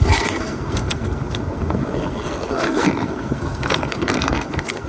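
Coated fabric of a new Alpacka packraft's spray deck rustling and crinkling as it is handled, with many small clicks and taps.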